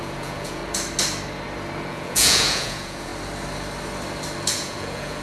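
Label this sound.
machinery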